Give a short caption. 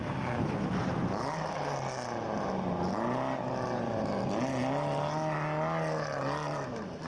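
Rally car engine revving hard, its pitch repeatedly climbing and dropping.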